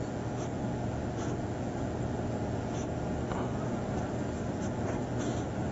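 Pen drawing lines on a paper pad: short, irregular scratchy strokes over a steady low hum.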